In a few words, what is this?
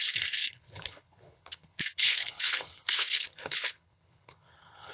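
LEGO pieces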